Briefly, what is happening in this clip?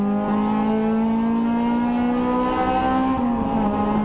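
Race car engine heard from inside the stripped cabin, running hard under load. Its pitch climbs slowly, with about five short dips where the note drops and recovers.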